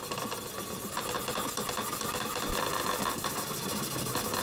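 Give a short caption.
Cloth rubbed briskly back and forth over a Power Mac G4's plastic side panel and Apple logo, polishing scratches out with Autosol: a steady scratchy rubbing with many small clicks.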